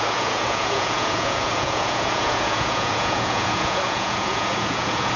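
Steady drone of idling ambulances, with the indistinct voices of a crowd mixed in.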